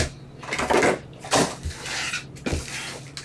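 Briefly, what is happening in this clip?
Cardboard hobby box being opened and foil-wrapped Panini Prizm Draft Picks card packs pulled out and stacked: irregular crinkling and rustling of the wrappers with light taps and scrapes of cardboard.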